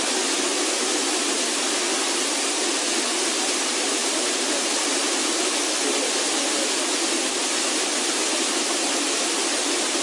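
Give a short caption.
Waterfall plunging into a pool: a loud, steady rush of falling water that does not change.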